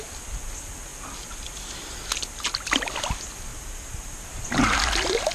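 Water splashing and trickling around a kayak: a few scattered small splashes, with the loudest splash near the end.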